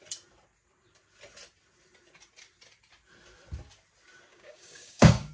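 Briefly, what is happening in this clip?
Handling of a steel tape measure and a pine board: a few light knocks and rustles.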